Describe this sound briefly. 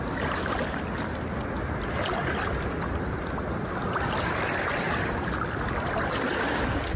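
Shallow river water swishing and splashing around a hand holding a trout in the current, rising in several louder swells as the fish is let go.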